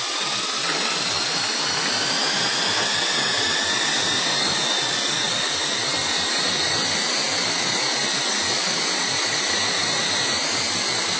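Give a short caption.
Esky Co-Comanche coaxial electric RC helicopter spooling up.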